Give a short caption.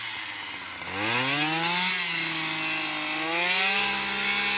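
Stihl petrol brush cutter cutting tall grass.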